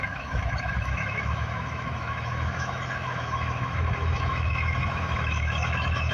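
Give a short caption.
Massey Ferguson 240 tractor's three-cylinder diesel engine running steadily as it pushes soil with a front blade. It is quieter as the tractor moves off up the mound and louder again as it comes back near.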